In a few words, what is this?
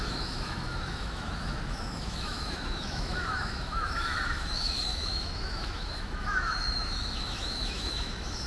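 crow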